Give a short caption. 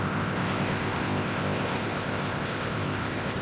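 Penta vertical TMR mixer running while its auger churns forage in the tub: a loud, steady mechanical drone with a strong low hum.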